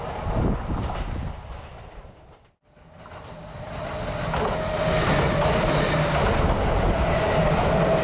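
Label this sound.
electric train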